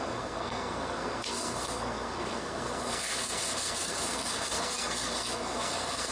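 Hands rubbing together in rapid, even strokes for a few seconds, starting about halfway in, over a steady low room hum. A couple of small clicks come before it.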